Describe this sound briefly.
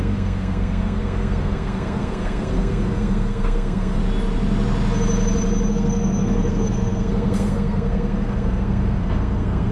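City street traffic: vehicle engines running.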